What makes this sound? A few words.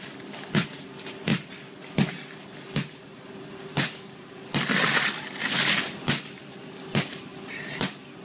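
hammer on glass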